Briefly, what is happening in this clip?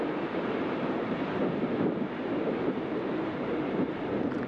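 Freight train running along the far riverbank, a steady rolling rumble of wheels on rails heard across the water.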